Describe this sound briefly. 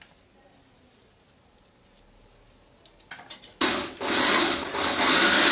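Electric kitchen robot's chopper running in several bursts, grinding herbs: two short pulses.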